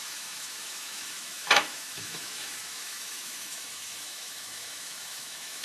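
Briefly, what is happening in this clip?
Sliced potatoes frying in oil in a nonstick pan, sizzling steadily, with a silicone spatula stirring and scraping through them and two sharp knocks of the utensil against the pan.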